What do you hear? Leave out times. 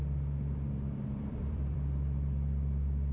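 Cabin drone of a de Havilland Canada Dash 8-100's turboprop engine and four-bladed propeller, heard next to the propeller on approach: a loud, steady low hum whose tones swell and fade a few times.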